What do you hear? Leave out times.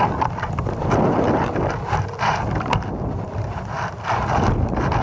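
Wind buffeting the microphone of a camera swinging on a tethered balloon payload.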